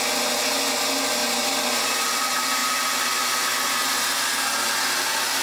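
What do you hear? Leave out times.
Delta bandsaw running steadily while cutting a row of narrow slots into two clamped wooden boards.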